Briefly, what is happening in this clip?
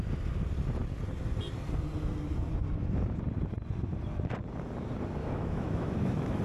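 Riding on a motorcycle: wind buffeting the microphone over the running engine and road noise.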